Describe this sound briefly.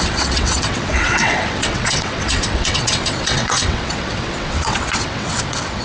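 Scattered clinks, taps and light rattles of a brass-framed chandelier's metal fittings and glass panels being handled.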